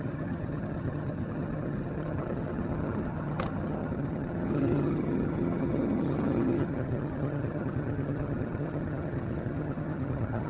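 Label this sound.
vehicle engine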